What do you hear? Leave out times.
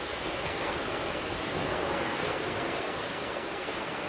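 Small ocean waves breaking and washing onto the shore.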